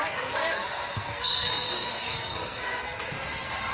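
A basketball bouncing on a hardwood gym floor, a few dull thumps, amid voices in a large echoing gym. A short high-pitched tone sounds about one and a half seconds in.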